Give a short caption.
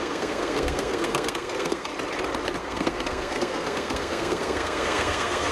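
Ride-on miniature railway train running steadily along its narrow track: an unbroken rumble of the locomotive and its wheels on the rails.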